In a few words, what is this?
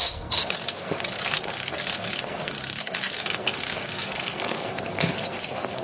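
ratchet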